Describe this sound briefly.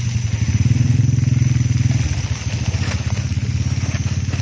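A small engine running steadily.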